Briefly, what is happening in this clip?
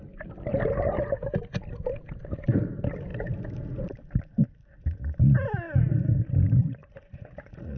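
Underwater sound around a diver handling a speargun with a speared fish on the shaft.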